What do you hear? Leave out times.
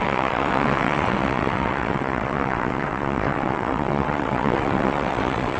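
Wind rushing over the microphone of a camera mounted on a moving car's roof, a steady low rush with road noise from the driving car underneath.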